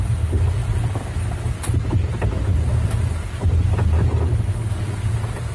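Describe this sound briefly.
Low, uneven rumble of a small autonomous tram-style vehicle rolling over paved ground, heard from on board, with a few sharp clicks or rattles.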